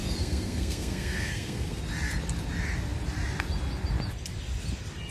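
A crow cawing three or four times in the first half, over a low steady rumble that fades about four seconds in.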